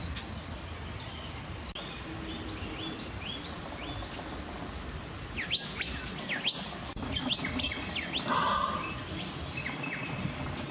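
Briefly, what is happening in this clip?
Many wild birds calling and chirping: short high chirps and whistles.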